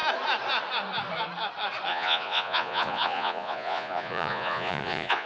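A roomful of people laughing and chuckling together at a joke, many voices overlapping.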